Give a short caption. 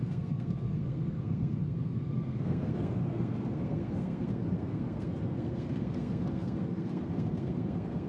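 Boeing 777 cabin noise in flight: a steady loud rush of airflow and engine drone.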